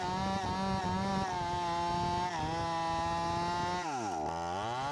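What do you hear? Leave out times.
New West 568 chainsaw with a 24-inch bar ripping a log lengthwise, its engine running steadily under load.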